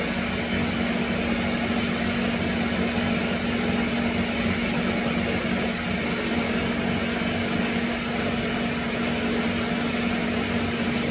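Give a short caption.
Countertop blender puréeing roasted red peppers and garlic.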